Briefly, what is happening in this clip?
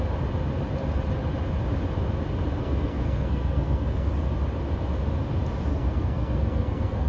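A BART train heard from inside the passenger car while running at speed: a steady low rumble of wheels on rail.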